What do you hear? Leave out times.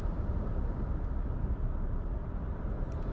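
Isuzu D-Max's 3.0-litre four-cylinder turbo-diesel running hard on an acceleration run.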